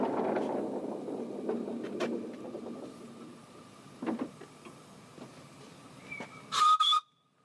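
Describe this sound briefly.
Miniature live-steam LMS Black Five locomotive hissing steam.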